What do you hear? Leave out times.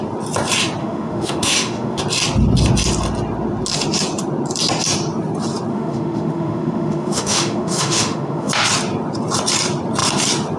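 Kitchen knife chopping green pepper on a plastic cutting board.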